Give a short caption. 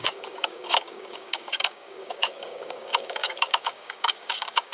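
Kitchen knife cutting ginger and scallions on a plastic cutting board in many quick, irregular taps.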